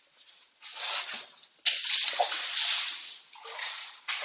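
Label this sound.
footsteps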